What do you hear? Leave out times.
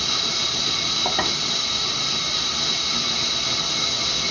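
Large sawmill band saw running and cutting mango wood planks: a loud, steady high-pitched whine over a hiss.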